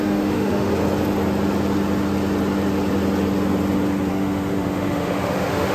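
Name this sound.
chipper engine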